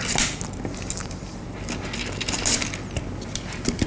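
A few light metal clicks and taps as aluminium extrusion rails, brackets and channel are handled and slid together, over a faint steady hum.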